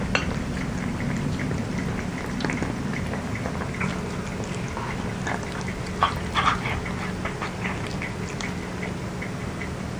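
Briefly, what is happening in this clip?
Cats chewing raw chicken leg and thigh chunks with the bone and skin on: irregular wet smacks and sharp crunches and clicks of teeth on bone, a few of them louder, over a faint steady low hum.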